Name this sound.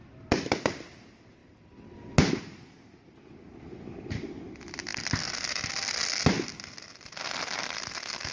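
fireworks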